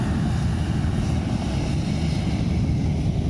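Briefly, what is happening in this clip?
Boeing 737's twin turbofan engines running loud as the airliner rolls along the runway.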